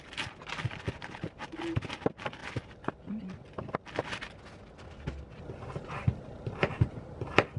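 Plastic zip-top freezer bag rustling as frozen banana halves are pulled out and set down on a wooden cutting board with small knocks. Near the end, a kitchen knife starts cutting the frozen bananas, tapping on the board.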